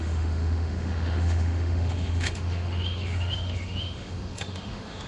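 Steady low hum of outdoor background noise, with a bird chirping a short wavering phrase about two and a half seconds in and a couple of light clicks.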